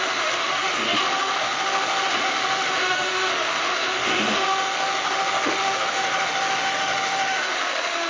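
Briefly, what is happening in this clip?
Metal lathe running steadily while a boring bar cuts a recess in a steel plate held in a four-jaw chuck.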